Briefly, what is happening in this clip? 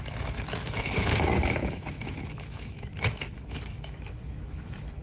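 Frozen pizza rolls shaken out of their crinkly plastic bag, clattering onto a plate.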